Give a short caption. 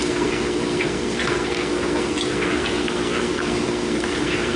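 People eating noodle soup: soft chewing and slurping, with scattered light clicks of chopsticks and spoons against ceramic bowls, over a steady low hum in the room.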